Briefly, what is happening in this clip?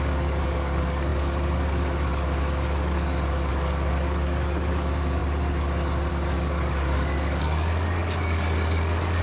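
Heavy earthmoving machine's diesel engine running steadily and loud.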